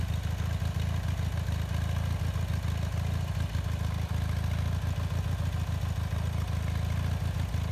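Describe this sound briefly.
Bolens HT20 garden tractor's engine running at a steady speed, a constant low hum with no revving.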